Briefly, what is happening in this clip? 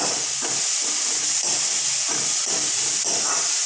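Onion-tomato masala with turmeric and cumin powder sizzling in a hot kadai while a spatula stirs and scrapes the pan in many short strokes.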